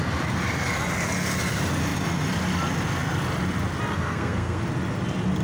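Steady road traffic noise: the low rumble of cars and motorbikes running along a busy road.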